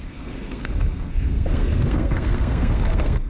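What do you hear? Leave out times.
Wind buffeting a mountain bike's action-camera microphone and knobby tyres rumbling over a dirt trail on a fast descent, with knocks and rattles from the bike over bumps.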